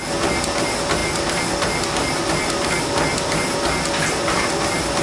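Motorised treadmill running at a 4 min/km pace: a steady motor and belt whine, with the regular thuds of a runner's footfalls on the belt.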